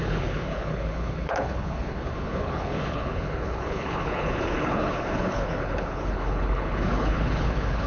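Steady low vehicle rumble, with one sharp click about one and a half seconds in.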